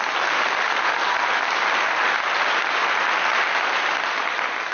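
A crowd applauding with steady, dense clapping that starts abruptly and begins to fade near the end.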